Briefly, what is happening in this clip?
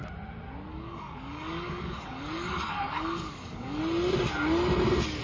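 Turbocharged BMW M50 straight-six in a rear-wheel-drive Mk1 Golf drift car, its revs rising and falling over and over as it drifts.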